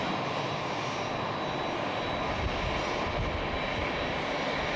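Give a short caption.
Airliner jet engines whining steadily on an airport apron.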